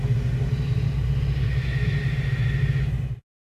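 Steady low background rumble with a faint high hum over it, cutting off abruptly about three seconds in.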